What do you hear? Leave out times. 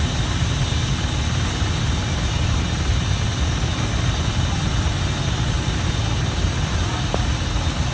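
Steady low rumble of a stationary diesel-hauled passenger train's engines running as it stands at the platform.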